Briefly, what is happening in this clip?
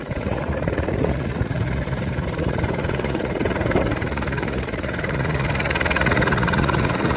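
Light helicopter coming in to land, its rotor and turbine engine running steadily and loud.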